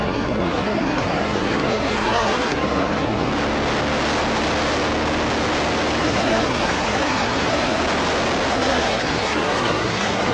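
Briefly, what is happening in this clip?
Cruiser motorcycle riding at highway speed: a loud, steady rush of wind and engine noise, with the engine's low hum shifting slightly in pitch now and then.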